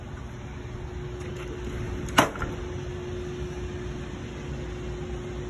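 Steady mechanical hum with one constant low tone inside a yacht's cabin, and a single sharp knock about two seconds in.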